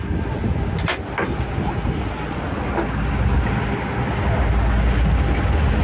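Steady wind and water noise on an open boat, with two sharp clicks about a second in and a fainter one a little later. A low rumble grows louder toward the end.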